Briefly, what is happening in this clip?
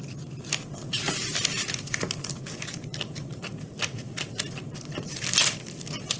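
Disposable-gloved hands kneading and pressing sticky oven-bake polymer clay on a paper sheet: soft crinkling of the paper and sticky peeling of the gloves off the clay.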